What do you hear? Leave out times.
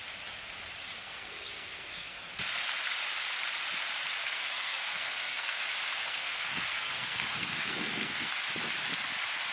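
Fountain jets splashing steadily into stone basins, a continuous rushing hiss of falling water.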